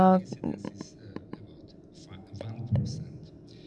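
Speech only: a drawn-out word in the first half second, then faint, low speech with a few small clicks.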